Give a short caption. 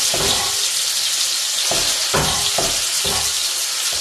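Minced lamb kebab patty sizzling in hot oil in a frying pan.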